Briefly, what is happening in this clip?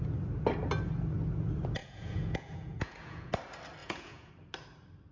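Ball-peen hammer striking a laser-welded 2 mm aluminium plate on a wooden pallet, bending it to test the strength of the weld.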